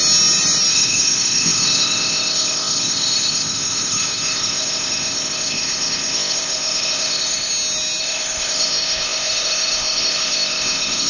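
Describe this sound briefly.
DENAIR DWW 185 oil-free air compressor running steadily under test: a loud, even machine noise, with a high-pitched whine over a hiss.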